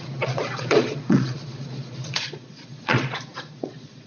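A whiteboard being wiped clean, with scattered sharp knocks and clacks as the eraser and marker are handled.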